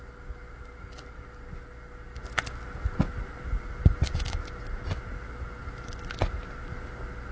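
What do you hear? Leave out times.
Wooden spatula stirring a thick, simmering corn-and-cream mixture in a pan, with scattered light taps and scrapes against the pan over a steady faint hum.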